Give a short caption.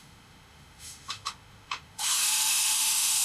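Cordless electric screwdriver backing out the screws of a PC's stock CPU cooler. It gives three short runs of a steady, even-pitched whir, with small clicks and taps between the runs.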